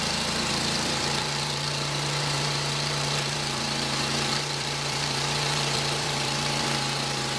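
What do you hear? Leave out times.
Engine of a Hud-Son Oscar 36 bandsaw mill.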